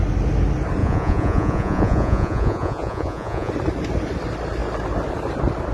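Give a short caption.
Steady road noise heard inside a moving car.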